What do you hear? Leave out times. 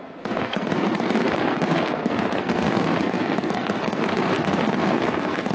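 Aerial firework shells bursting.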